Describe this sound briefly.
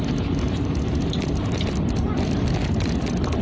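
Inside a moving car's cabin: the engine and tyres give a steady low rumble while driving slowly over a rough, patchy country road.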